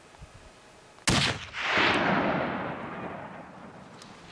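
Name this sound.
rifle shot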